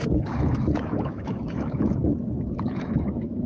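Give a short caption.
Water slapping and lapping against the hull of a small outrigger boat drifting on choppy sea, in irregular knocks and splashes over a steady rumble of wind on the microphone.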